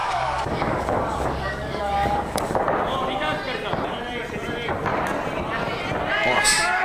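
Men's voices shouting and calling out over arena background noise, with a few short sharp smacks.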